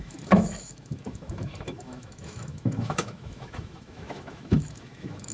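A few sharp knocks and bumps, the loudest a bit under half a second in, over rustling handling noise and faint quick clicking, while an angler fights a fish on rod and reel.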